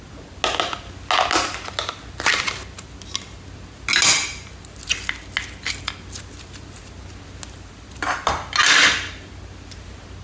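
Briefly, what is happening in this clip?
Hard plastic slime containers being handled and opened: a string of short clicks, snaps and crackles.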